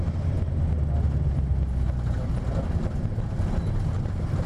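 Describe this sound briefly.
Diesel engine and road noise of a 1999 Isuzu Cubic KC-LV380N city bus heard from inside the cabin while under way: a steady low drone.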